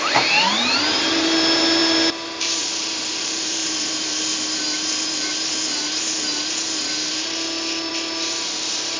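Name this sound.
disc sander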